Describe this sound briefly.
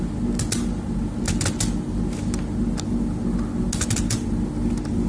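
Computer keys clicking in three small clusters of two to four clicks each, over a low steady hum.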